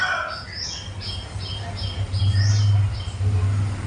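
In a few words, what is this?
bird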